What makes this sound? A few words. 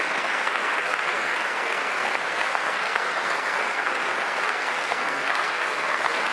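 audience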